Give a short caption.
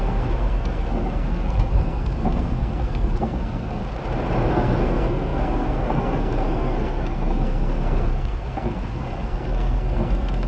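Heavy rain and tyres on a waterlogged road heard from inside a moving car, over a steady low engine and road hum.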